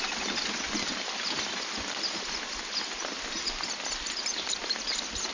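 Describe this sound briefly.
Steady rain on leaves.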